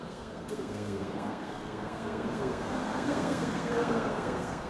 Poznan, Wielkopolski Square, Passport office - waiting room
Poznań, Poland